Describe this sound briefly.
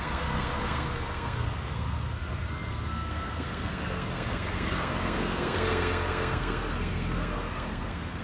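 Steady street traffic noise: motor vehicles running along a road with a constant low rumble, and faint voices mixed in.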